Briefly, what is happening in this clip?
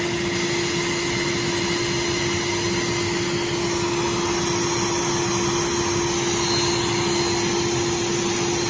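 Steady whirring hiss of a running electric motor or blower.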